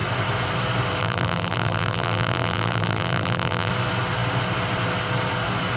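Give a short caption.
Small metal lathe turning a bar, the motor and spindle running with a steady hum while the tool cuts.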